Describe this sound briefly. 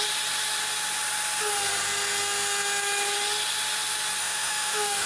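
Router spindle of a Mostly Printed CNC milling aluminum with an end mill, a steady high whine over a hiss.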